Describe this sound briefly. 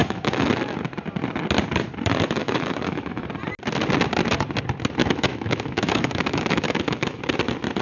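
Aerial fireworks show: shells bursting in rapid succession, a dense, unbroken run of bangs.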